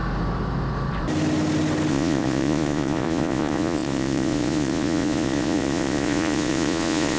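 Airboat engine running steadily, a loud even roar with a steady low hum. The sound changes abruptly about a second in.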